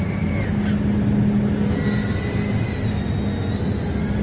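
Brushless motors of a FuriBee Q95 micro FPV quadcopter, heard as a faint high whine at a distance that drifts up and down in pitch with throttle. Under it runs a steady low hum.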